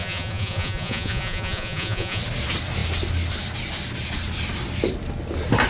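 Blackboard eraser wiping a chalkboard in quick, even back-and-forth strokes, stopping about four and a half seconds in. A single sharp knock follows just before the end.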